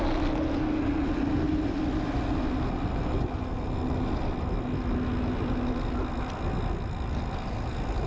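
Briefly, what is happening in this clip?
Wind rushing over the microphone while cycling along a road.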